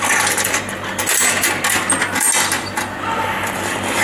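Stainless-steel belt buckle on a checkweigher conveyor being unfastened and handled: a few sharp metallic clicks and clinks, two of them louder, about a second in and a little past halfway.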